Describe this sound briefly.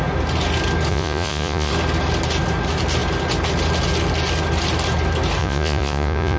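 A steady low mechanical hum with a thin high whine, under irregular rustling and crinkling of packaging being handled.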